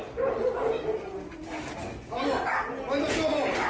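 A dog barking and whining, with people's voices.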